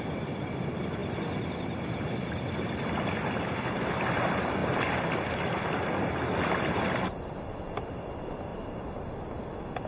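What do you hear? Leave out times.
Night-time outdoor ambience: crickets chirping in a faint, evenly repeating rhythm over a soft hiss.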